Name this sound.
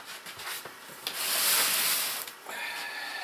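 cardboard box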